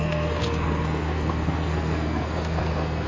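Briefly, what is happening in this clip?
Turbocharged diesel engine of a track loader running steadily while it works clearing ground.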